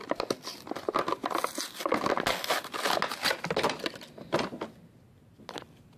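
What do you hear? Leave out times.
Plastic blister pack on a Hot Wheels card being torn open by hand.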